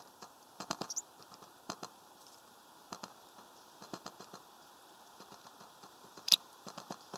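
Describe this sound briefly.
Irregular taps and ticks of rain drips on the window ledge and feeder, coming in scattered clusters.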